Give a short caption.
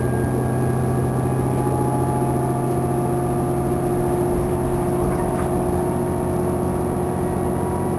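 Inside a New Flyer DE40LF diesel-electric hybrid bus cruising at highway speed: a steady drone from the Cummins ISL inline-six diesel and Allison EP 40 hybrid drive, with several whining tones that drift slowly in pitch over road rumble.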